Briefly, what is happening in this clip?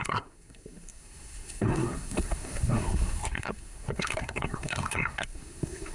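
Water sloshing and gurgling around a camera moving between underwater and the surface, with scattered knocks and splashes.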